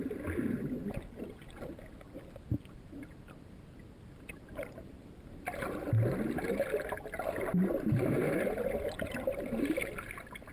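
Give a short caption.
Muffled underwater water noise picked up through a GoPro's sealed dive housing.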